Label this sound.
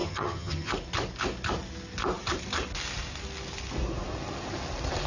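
knife chopping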